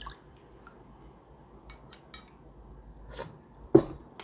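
A stainless-steel spoon tapping and scraping lightly against a stainless mixing bowl of radish water-kimchi brine: a few faint scattered clinks, with a sharper clink about four seconds in.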